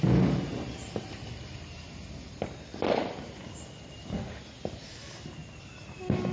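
Firecrackers going off: scattered sharp pops and bangs, the loudest about two and a half seconds in.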